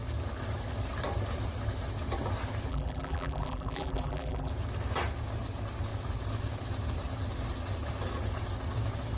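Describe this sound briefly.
Catfish stew simmering and bubbling in a steel pot: a steady sizzling hiss broken by a few sharp pops.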